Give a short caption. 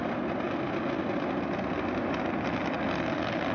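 Atlas V rocket's RD-180 first-stage engine heard from the ground during ascent.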